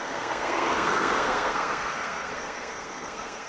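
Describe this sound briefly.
A car driving past on the road.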